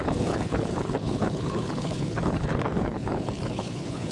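Avro Lancaster's four Merlin V12 piston engines running steadily as the bomber taxis, with wind noise on the microphone.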